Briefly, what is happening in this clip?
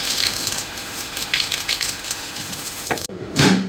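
Kitchen tap running into a sink as cherry tomatoes are rinsed under the stream.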